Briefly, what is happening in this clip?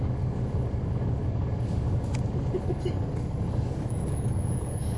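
Interior sound of a 2011 NABI 40-SFW transit bus, its Cummins ISL9 inline-six diesel running steadily as a low, even drone, with a few short high clicks and hisses over it.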